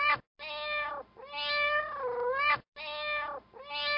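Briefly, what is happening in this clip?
Cat meows repeating in an even, looped pattern: a run of several short meows that rise and fall in pitch.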